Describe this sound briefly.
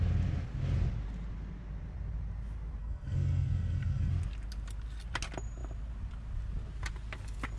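Scattered light metallic clinks of a large impact socket being handled and set down on asphalt, over a steady low rumble.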